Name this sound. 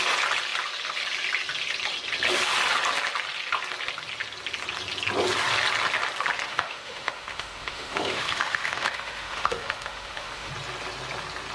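frying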